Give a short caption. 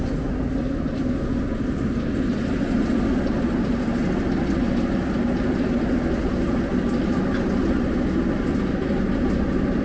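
St. Petersburg metro train heard from inside the passenger car.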